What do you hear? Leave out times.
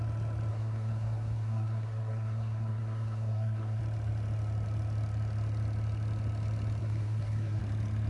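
Tractor engine running steadily under load, driving a peanut thresher's drum as peanut plants are fed into it: a constant low hum with fainter steady higher whines over it.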